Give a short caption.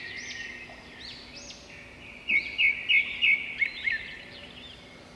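Small birds chirping and twittering in bursts of quick, high notes, with quieter calls in between and a faint steady hum underneath.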